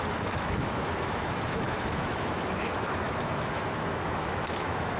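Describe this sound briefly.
Steady road traffic noise, a continuous rush of vehicles going by.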